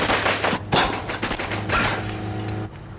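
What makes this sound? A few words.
gunfire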